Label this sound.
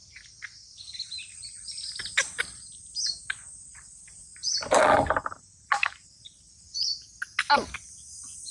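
birds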